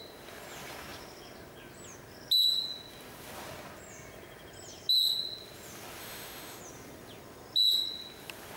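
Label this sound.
whistle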